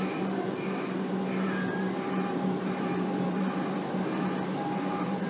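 EDI-refurbished Comeng electric train humming steadily: a low, even drone with a fainter higher whine over it, holding one pitch throughout.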